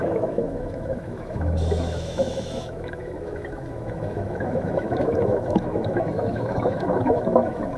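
Underwater sound of scuba breathing through a regulator: exhaled bubbles gurgling throughout, with a short hiss and low hum about two seconds in.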